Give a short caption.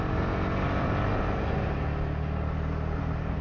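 A motor vehicle's engine running steadily under way, with a rushing noise around it.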